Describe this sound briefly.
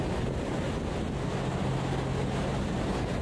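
Wind buffeting the microphone on the deck of a moving tour boat, over the steady low drone of its engine and the rush of water along the hull.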